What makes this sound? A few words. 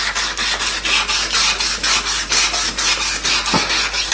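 emery cloth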